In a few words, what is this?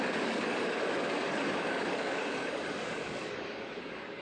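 freight train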